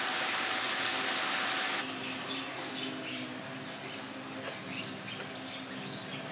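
A steady hiss with a faint hum cuts off abruptly about one and a half seconds in. Quieter outdoor ambience follows, with small birds chirping here and there.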